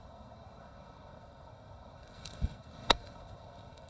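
A golf pitch shot: a faint swish and a soft low thud about two and a half seconds in, then one sharp click of the clubface striking the ball just after three seconds in.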